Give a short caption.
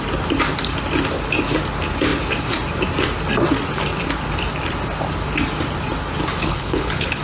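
A man eating bulalo beef and rice by hand: quiet chewing and small mouth clicks.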